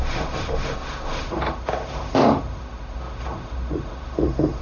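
Felt whiteboard eraser rubbed across a whiteboard in quick back-and-forth strokes, with a single sharp knock about two and a half seconds in and a few more wiping strokes near the end.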